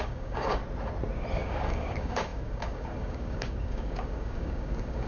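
Handling noise from a small pull-chain fan switch, its wires and multimeter test leads being moved in the hands: scattered light clicks and taps, about six of them.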